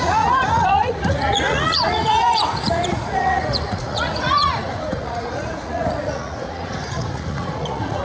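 Basketball shoes squeaking on a hardwood court, short rising and falling squeaks clustered in the first half, with a basketball bouncing and spectators' voices throughout.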